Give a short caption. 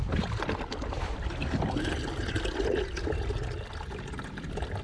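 Shallow water trickling and lapping at the kayak's hull, over a low rumble.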